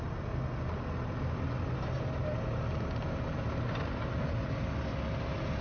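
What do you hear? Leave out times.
Diesel engines of a Hidromek 300 excavator and a Hidromek HMK 102S backhoe loader running steadily under load while digging and shaping a slope.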